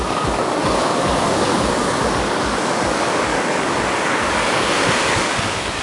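Ocean surf breaking and washing up a sandy beach, a steady rushing.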